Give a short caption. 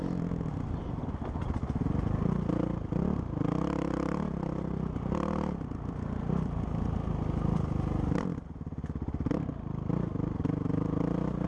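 Kawasaki KLX450R single-cylinder four-stroke dirt bike engine heard from the rider's helmet while riding a motocross track, its revs rising and falling over and over as the rider works the throttle. A few short bursts of hiss come through along the way.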